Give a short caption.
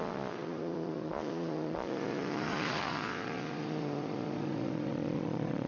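Yamaha Raptor 700R quad's single-cylinder four-stroke engine with dual exhaust accelerating hard, its pitch climbing and dropping back at each of three quick upshifts.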